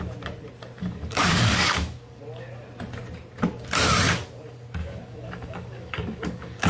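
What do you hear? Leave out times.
Cordless drill-driver backing screws out of a wooden chair, run in four short bursts. The first burst is the longest, and its motor whine falls in pitch.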